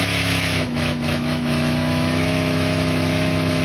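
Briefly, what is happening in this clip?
A rock-crawling Jeep Wrangler's 4.8-litre LS V8 labours at low revs on a rock ledge.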